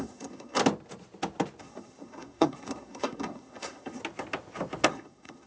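Electric lawnmower cable being worked through the mower's plastic housing and into its clips: irregular clicks and knocks of plastic with rubbing and rustling between them, the sharpest knocks about half a second in, near the middle and a second before the end.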